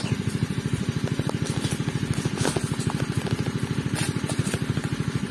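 An engine running steadily nearby: a rapid, even chugging of about twelve beats a second, with a few faint clicks over it.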